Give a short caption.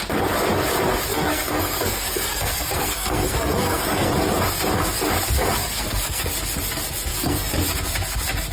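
Sponge scrubbing a soapy stainless steel sink.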